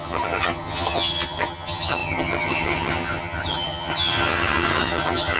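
Young chickens peeping, short high falling notes repeated about once a second, with a few light clicks and a brief rustle of feathers near the end.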